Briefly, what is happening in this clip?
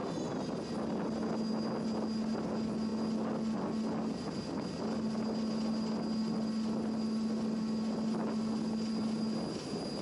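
Ferryboat's diesel engine running steadily underway.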